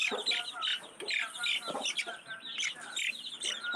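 Newly hatched chicks peeping: many short, shrill, downward-sliding peeps several times a second, overlapping, while one chick is held in the hand for an eye-drop vaccine.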